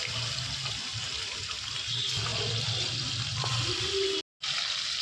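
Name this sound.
frying fish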